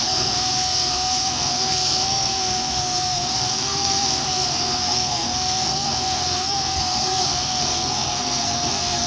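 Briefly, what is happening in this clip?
Gas chainsaw running at full throttle, cutting into a fallen pine tree, with a steady wavering whine.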